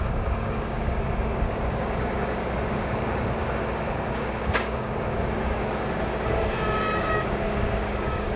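Farm tractor engine running steadily as its front-end loader sets down a round hay bale, with a single sharp knock about halfway through and a brief whine a little later.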